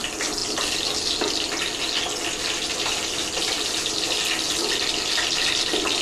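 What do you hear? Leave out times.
Hot oil sizzling in a kadai as chana dal and mustard seeds fry for a tempering.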